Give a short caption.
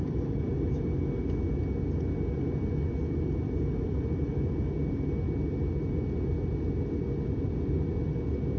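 Steady cabin noise of an airliner in flight: a constant low rumble of engines and rushing air, with a faint steady high tone above it.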